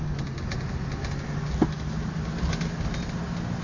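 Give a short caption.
Volkswagen Beetle's air-cooled 1600 flat-four engine running as the car drives, heard from inside the cabin, its pitch rising and falling several times, over a steady hiss of tyres on wet pavement.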